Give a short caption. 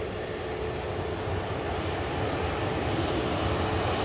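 Turbofan engines of an easyJet Airbus A320-family jet airliner running with a steady whine over a broad drone.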